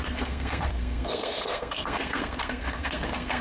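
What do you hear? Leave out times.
Close-miked eating sounds of a person slurping creamy sauce-coated noodles.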